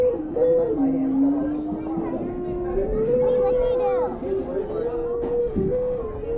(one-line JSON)
{"title": "Maryland Science Center, Baltimore, MD, USA - The Sunken Hum Broadcast 166 - Sounds at the Science Center - 15 June 2013", "date": "2013-06-14 12:30:00", "description": "Messing with fun things at the Science Center.", "latitude": "39.28", "longitude": "-76.61", "altitude": "11", "timezone": "America/New_York"}